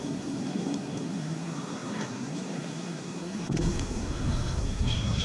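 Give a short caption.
Birds calling in short, repeated high notes over wind noise on the microphone.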